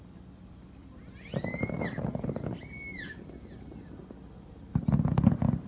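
Aerial fireworks crackling in two bursts, one about one and a half seconds in and one near the end. Two short high whistling tones sound over the first burst.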